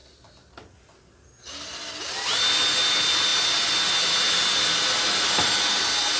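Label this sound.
drill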